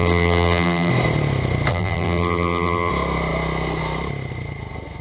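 Small single-cylinder four-stroke dirt bike engine of the Honda XR/CRF100 class pulling away: it revs up, changes gear about half a second in, revs up again and runs steadily, then fades out near the end.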